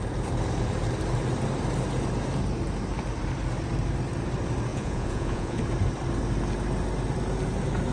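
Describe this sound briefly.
Heavy-duty truck's diesel engine running steadily at low revs.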